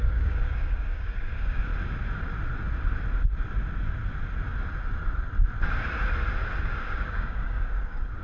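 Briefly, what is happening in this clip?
Airflow rushing over the camera during a paraglider flight: a steady low wind rumble with a higher whistle that swells and fades, and a few brief knocks.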